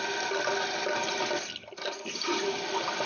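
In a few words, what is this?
toilet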